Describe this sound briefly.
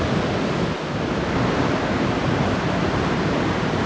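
Steady rushing of a fast-flowing river, an even noise with no pauses, with some wind on the microphone.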